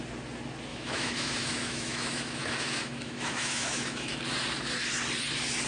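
Rustling and handling noise of things being moved about on a kitchen counter close to the microphone, starting about a second in, over a steady low electrical hum.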